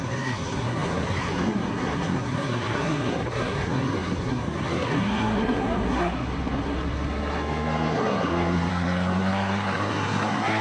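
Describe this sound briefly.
A wheeled armoured vehicle's engine running as it drives, heard from on top of the vehicle.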